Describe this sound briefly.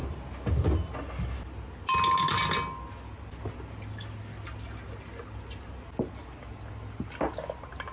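Glass and dishes clinking and knocking: a few knocks.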